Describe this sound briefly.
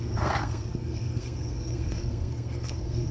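Hermann's tortoise biting and tearing romaine lettuce: faint crisp clicks and a few small squeaks.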